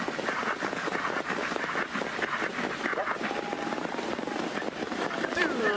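Racetrack crowd cheering and shouting in a steady, crackling din as the harness race gets under way.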